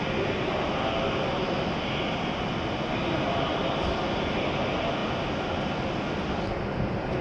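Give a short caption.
Steady hum of a W7 series Shinkansen standing at the platform with its doors open, under the echoing noise of the station hall.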